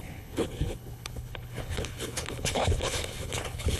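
Scattered light knocks and rustles of someone moving about and handling the camera, over a faint steady low hum.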